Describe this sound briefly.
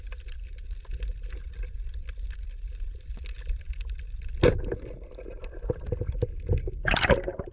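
Water noise on a spearfisher's underwater action camera.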